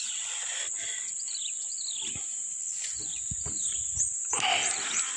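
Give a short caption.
Swamp ambience.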